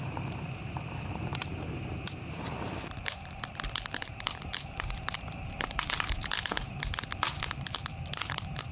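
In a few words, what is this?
log fire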